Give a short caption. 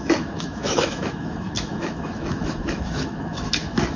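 A person eating close to the microphone: chewing and biting food, with irregular sharp clicks and small crunches.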